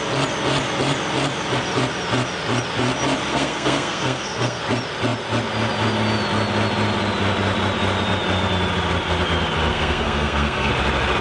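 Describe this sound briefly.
Ford TW-25 tractor's six-cylinder turbo diesel running loudly.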